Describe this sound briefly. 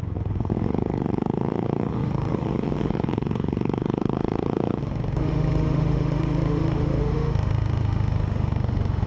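Motorcycle engine running while riding, heard close up over road and wind noise, its note changing with the throttle.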